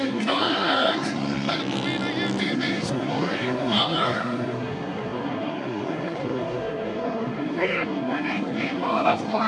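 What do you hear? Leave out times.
Several off-road racing UTV engines running at high revs, their pitch repeatedly rising and falling as they race along the dirt track and over jumps.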